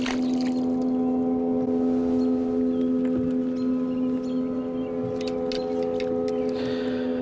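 A loud, steady droning hum at one constant pitch, with a few brief clicks over it.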